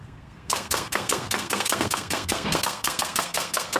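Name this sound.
nail gun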